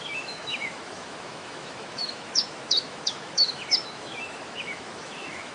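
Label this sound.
bird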